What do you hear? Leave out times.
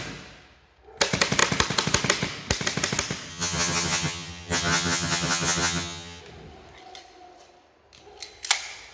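Pneumatic upholstery staple gun firing staples in rapid runs, about seven quick bursts with short pauses between them and a couple of single shots.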